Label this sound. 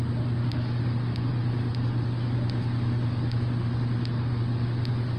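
hum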